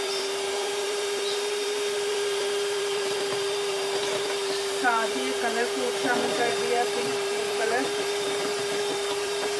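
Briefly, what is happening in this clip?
Hand-held electric mixer running steadily, its beaters whisking cake batter in a bowl, with a constant motor hum.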